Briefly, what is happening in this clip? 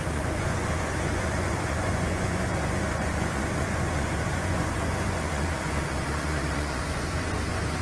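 AGRAR-bag ex-bag grain bag unloader and its auger running steadily, under engine power, while emptying grain from a silo bag. The result is a continuous mechanical drone with a steady hum.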